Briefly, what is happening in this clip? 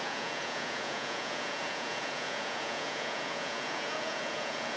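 Automatic A4 copy-paper roll-to-sheet cutting machine running: a loud, steady mechanical noise.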